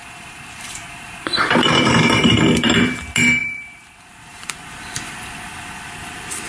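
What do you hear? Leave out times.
Electric meat grinder motor running with a steady whir.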